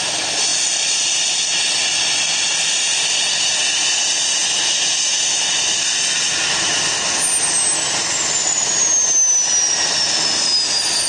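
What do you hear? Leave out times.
Eurocopter EC 135 twin-turbine helicopter running on the pad with its rotor turning: a steady turbine whine with rotor noise.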